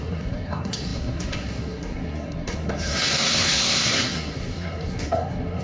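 Kitchen tap running into a pot in the sink for a little over a second, with a few light knocks and clinks of the pot.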